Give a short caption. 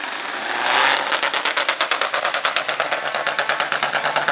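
Turbocharged diesel semi trucks doing burnouts, several in turn: engines held at high revs with a rapid, rattling exhaust beat through straight vertical stacks, mixed with the noise of spinning tyres.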